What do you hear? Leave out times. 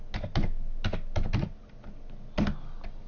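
Computer keyboard typing in quick bursts of keystrokes, with short pauses between the bursts.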